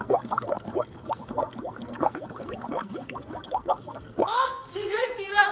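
Dry ice bubbling in water inside a jack-o'-lantern: a rapid, irregular run of gurgling bubbles, each rising a little in pitch. It is the dry ice turning straight into carbon dioxide gas as it takes heat from the water.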